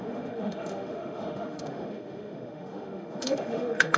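Background murmur of many distant voices in a large sports hall, with a couple of faint sharp clicks near the end.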